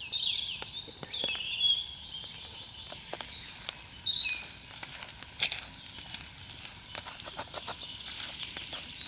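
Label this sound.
frying pan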